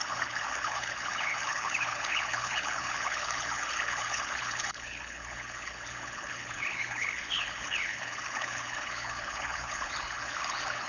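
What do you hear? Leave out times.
Birds chirping.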